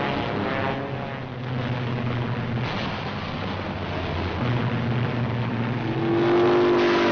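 Piston-engined propeller warplanes in flight: a steady engine drone, joined about five and a half seconds in by a louder engine note that starts to fall in pitch near the end, like a plane diving past.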